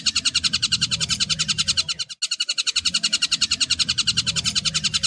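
Tengkek buto kingfisher calling in a fast, chattering trill of sharp repeated notes, about a dozen a second, with one short break about two seconds in.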